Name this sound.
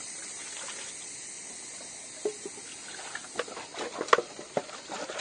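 running water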